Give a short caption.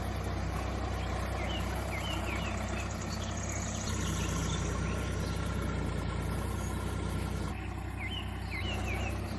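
Tractor engine running steadily, a low, even drone, with birds chirping now and then.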